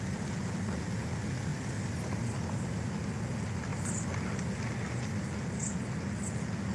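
Steady low rumbling outdoor noise, with four faint, short high-pitched chirps in the second half.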